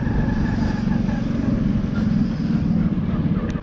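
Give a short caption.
Small motorcycle's engine running while riding along a street.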